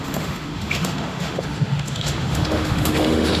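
Yearling cattle moving about close to the microphone on grass: soft rustling and small clicks, with a few faint, low moos in the second half.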